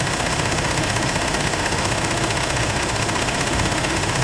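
Ford F-150's 3.5 L EcoBoost twin-turbo V6 idling steadily with the hood open, just after an oil change, with a fast, even ticking over the engine hum.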